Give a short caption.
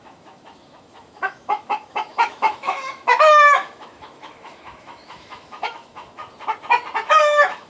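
A flock of chickens clucking as they feed.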